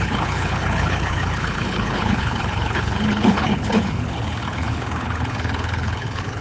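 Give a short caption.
Sonalika DI 42 RX tractor's diesel engine running steadily at low speed while it pulls a trolley loaded with mud, with a few short knocks scattered through.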